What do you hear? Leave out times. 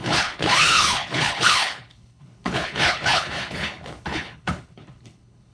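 Corded electric drill running in two bursts into the wooden door frame, its pitch rising and falling as the speed changes.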